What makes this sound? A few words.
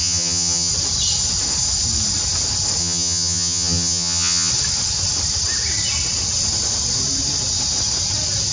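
insects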